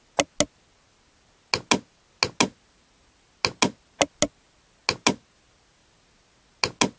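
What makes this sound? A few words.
computer mouse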